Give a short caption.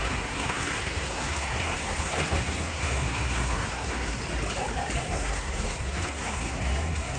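Rain mixed with hail falling on paving stones and a wet street, a steady dense patter and hiss.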